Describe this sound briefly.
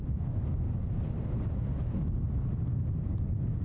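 Strong wind buffeting the microphone over breaking surf in a rough inlet.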